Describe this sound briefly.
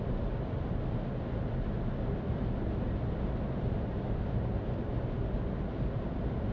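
Steady road and tyre noise with engine hum inside a car cruising at highway speed.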